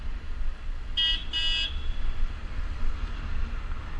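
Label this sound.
vehicle horn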